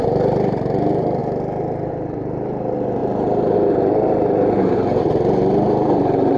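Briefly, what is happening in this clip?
Petrol walk-behind rotary lawn mower with a Briggs & Stratton single-cylinder four-stroke engine, running steadily under load while cutting grass.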